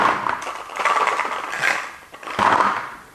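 Paintballs clattering as they drop out of a First Strike T15 magazine into a plastic tub of paintballs. They come in several rattling bursts, with a sharp click near the end.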